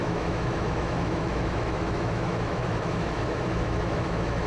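A steady mechanical hum with an even rushing noise, as from a running fan or motor.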